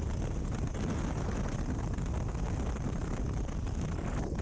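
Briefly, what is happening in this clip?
Wind buffeting the microphone of a motorcycle-mounted camera at road speed, with the Royal Enfield Himalayan's single-cylinder engine and tyre noise running underneath. The sound is a loud, steady rumble.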